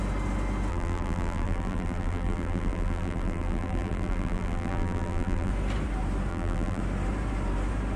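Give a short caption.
Tractor engine running steadily as it hauls the loaded crane wagon along a forest track.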